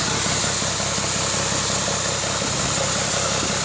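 An 8C 24-valve engine running steadily at a constant speed, with the row of belt-driven twin-cylinder air compressors beside it, giving a loud, even mechanical rumble.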